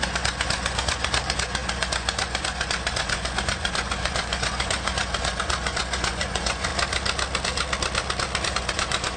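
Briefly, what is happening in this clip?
Two vintage tractor engines, one a green John Deere two-cylinder, running under load as the tractors pull against each other on a rope.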